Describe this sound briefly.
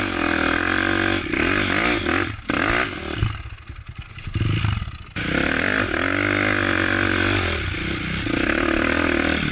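Enduro motorcycle engine revving up and down under throttle as the bike is ridden over rough dirt.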